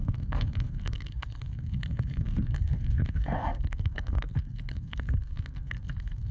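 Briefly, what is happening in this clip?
Muffled underwater sound recorded by a submerged camera.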